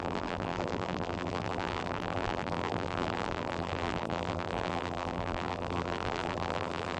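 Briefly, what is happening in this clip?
Steady wind rushing over the microphone, mixed with tyre and road noise from a moving vehicle.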